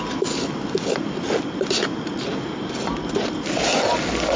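Wooden spatula scraping and knocking around a metal camp pot as flour is stirred in, with a string of short sharp taps, the loudest about half a second in.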